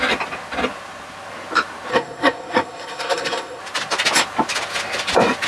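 Sped-up workshop sounds: irregular clicks and knocks of the wooden parts of a dry-assembled bench frame being handled, with one louder knock a little past halfway.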